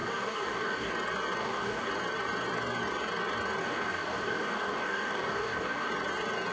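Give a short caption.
A steady, unchanging droning hum and hiss with a faint high whine held throughout.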